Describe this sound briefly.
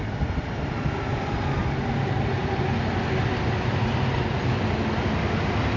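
Royal Enfield Interceptor 650's parallel-twin engine running through its stock exhaust under way, its note rising and falling with the throttle. Traffic horns toot around it.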